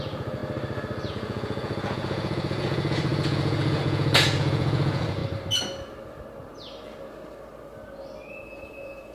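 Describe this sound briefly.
A small engine running with a fast, even pulse. It grows louder.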